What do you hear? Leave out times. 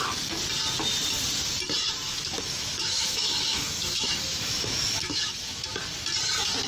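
Metal spatula scraping and knocking against an aluminium pot as chopped tomatoes are pushed in off a steel plate and stirred into frying onions, over a steady sizzle.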